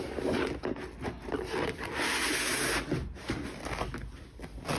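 Cardboard shipping box being opened by hand: fingers rub and tap on the cardboard. About two seconds in there is a tearing scrape lasting about a second as the end flap is pulled open.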